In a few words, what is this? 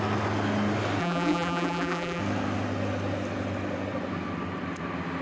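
car engine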